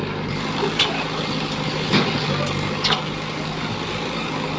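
Diesel engines of a JCB backhoe loader and a Massey Ferguson 7250 DI tractor running steadily while soil is loaded into the tractor's steel trolley, with three sharp knocks about a second apart.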